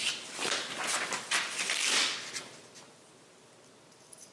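Paper-backed vinyl decal sheet rustling and crinkling as it is handled and laid down, a run of rustles over about three seconds, loudest about two seconds in.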